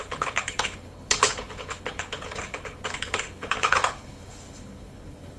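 Typing on a computer keyboard: a quick run of keystrokes, with a few louder clusters, that stops about three and a half seconds in.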